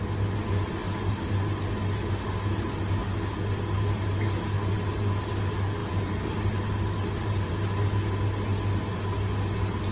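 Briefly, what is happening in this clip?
Steady hum and rush of a commercial Chinese wok station, its gas burner running under a wok of boiling soup, with water pouring from the wok-station tap. A faint steady high tone runs over it.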